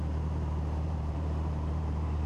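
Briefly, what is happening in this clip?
Van's RV-8 light aircraft's piston engine and propeller droning steadily in flight, heard from inside the cockpit as a loud, even, deep hum.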